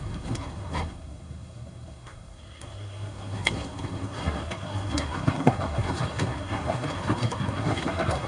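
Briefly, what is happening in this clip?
Miele W2241 front-loading washing machine tumbling laundry and water in its drum during the wash phase.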